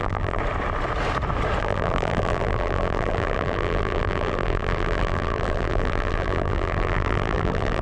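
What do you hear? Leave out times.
Wind buffeting the microphone and tyre rumble from a moving electric off-road scooter, with a faint motor whine that rises in places.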